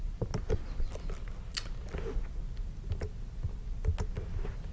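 Irregular light clicks from a computer mouse and keyboard, with one sharper click about two seconds in.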